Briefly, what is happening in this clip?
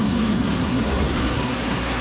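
Plastic injection moulding machine running on the factory floor.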